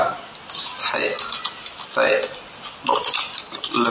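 Typing on a computer keyboard: scattered keystrokes with a quick run of clicks near the end.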